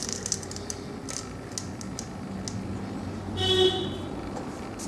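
Fenugreek seeds and a clear plastic jar clicking and rattling as they are handled, then a short horn honk a little past the middle, the loudest sound.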